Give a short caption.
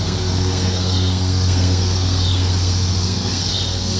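A steady low mechanical hum.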